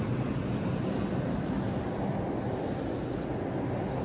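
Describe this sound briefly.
New York City Subway train in an underground station: a steady rumble of wheels and running gear with a low motor hum.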